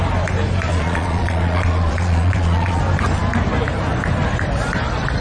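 Running footsteps of a handler jogging a Briard around the show ring: quick, even ticks about three a second that thin out near the end. Under them is a steady low hum that stops about two-thirds of the way in.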